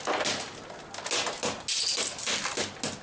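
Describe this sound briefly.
Small hammer striking a ceramic bonsai pot in a series of sharp, irregular knocks, breaking the pot apart to free a tightly root-bound tree.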